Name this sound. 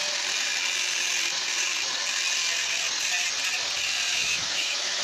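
angle grinder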